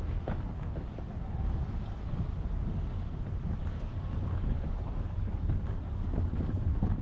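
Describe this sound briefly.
Off-road vehicle driving along a gravel forest track: a steady low rumble of engine and tyres on dirt, with wind buffeting the microphone and scattered clicks and knocks from stones and rattling parts.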